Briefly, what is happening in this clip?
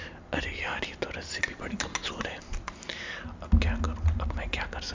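A man whispering close to the microphone, with scattered small clicks and rustles of handling near it and a few low bumps.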